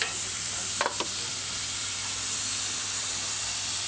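Steak sizzling on a hot grill grate as a steady hiss, with a few sharp metal clicks of tongs against the grate about a second in.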